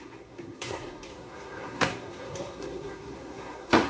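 Kitchen clatter: three short knocks of a knife and plastic cutting board against a steel cooking pot, the loudest near four seconds in, as chopped green pepper and tomato are tipped in.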